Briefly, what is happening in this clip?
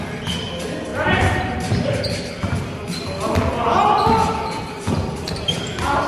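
Basketball bouncing on a hard gym floor during a game, with players shouting to each other several times, the sound echoing in a large sports hall.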